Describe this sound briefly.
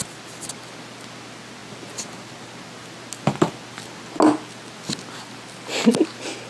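A few light taps and knocks in a quiet room.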